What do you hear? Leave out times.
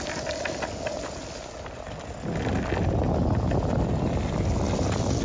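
Longboard wheels rolling over rough, cracked asphalt.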